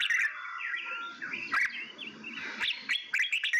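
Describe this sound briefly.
Several caged songbirds chirping and calling over one another in a dense chorus of short whistles and quick rising and falling notes, with sharp ticks mixed in.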